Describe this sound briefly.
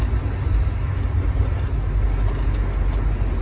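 Bus engine and road noise heard from inside the cabin while it drives.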